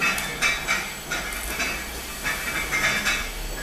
from/behind window, Mladinska, Maribor, Slovenia - lentil soup
16 October 2014